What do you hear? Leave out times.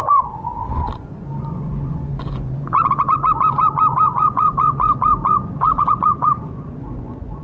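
Zebra dove (perkutut) singing.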